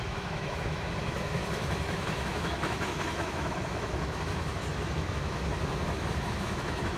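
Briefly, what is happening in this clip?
Freight train's tank cars and covered hopper cars rolling past close by: a steady, loud rumble of steel wheels on rail with some clickety-clack.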